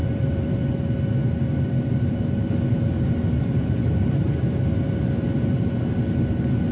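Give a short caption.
Jet airliner's turbofan engine and rushing air heard from inside the cabin: a loud, steady drone with thin steady whining tones over it and a low hum that comes and goes.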